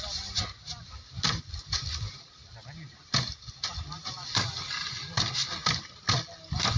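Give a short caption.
Rice being threshed by hand.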